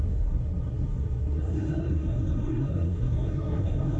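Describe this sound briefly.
MTR East Rail line R-Train electric multiple unit running, with a heavy steady low rumble.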